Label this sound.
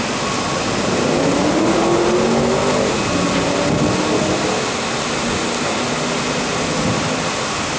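washing machine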